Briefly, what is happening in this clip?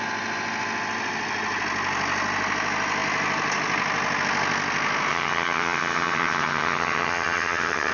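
1981 Ford 6600 tractor's diesel engine running under load as it pulls a three-disc plough through the soil.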